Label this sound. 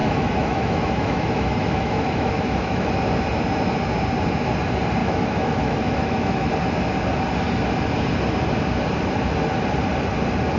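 machinery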